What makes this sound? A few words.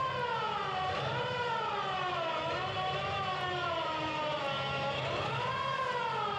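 siren tone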